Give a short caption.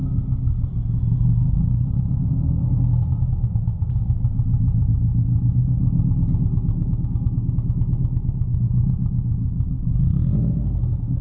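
Subaru Impreza GC8's freshly rebuilt flat-four boxer engine running.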